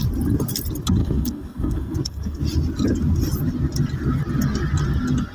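Low, steady rumble of a car's engine and road noise heard from inside the cabin while driving slowly, with a few sharp clicks about half a second in.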